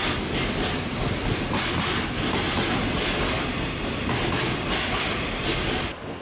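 Freight train passing close by, its wagon wheels clattering over the rail joints in a steady rhythm. The clatter drops off suddenly about six seconds in as the end of the train goes by.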